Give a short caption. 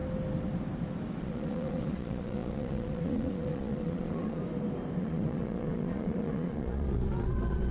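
A steady mechanical hum that slowly sinks in pitch, over wind and water noise.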